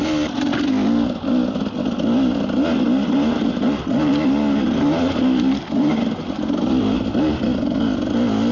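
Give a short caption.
Off-road motorcycle engine heard close from the rider's own bike, its pitch rising and falling over and over as the throttle is opened and closed.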